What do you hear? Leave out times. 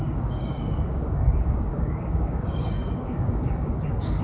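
Wild birds calling outdoors: many short chirps and a few quick trilled runs of notes, scattered throughout, over a steady low background rumble.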